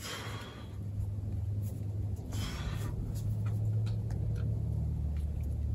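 A bouldering climber's forceful breaths of exertion, two sharp exhales, one right at the start and one about two and a half seconds in, with faint scuffs and taps of hands and climbing shoes on the rock. Under them runs a low steady rumble that grows louder.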